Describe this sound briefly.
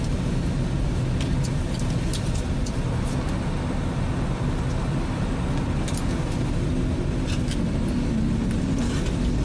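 Steady low rumble of a car idling, heard from inside the cabin, with a few faint crinkles and clicks of a plastic sauce sachet being torn and squeezed.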